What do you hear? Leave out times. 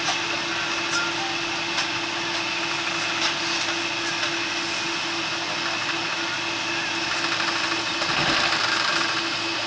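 Airliner cabin noise as the jet taxis after landing.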